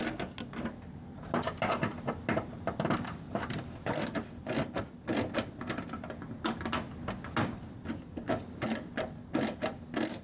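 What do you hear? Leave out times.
Hand screwdriver backing screws out of a large-format printer's cover panel: a quick, irregular run of small metallic clicks and ticks as the driver turns and the screws work loose.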